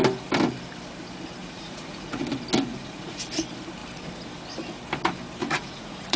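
A feeder mouse scurrying over newspaper in a snake enclosure, its feet making short bursts of scratchy rustles and clicks that come and go every second or two.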